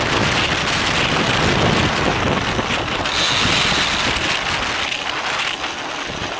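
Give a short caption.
Wind rushing over the microphone of a camera mounted on a racing bicycle, mixed with tyre and road noise, rising and easing as the riding speed changes.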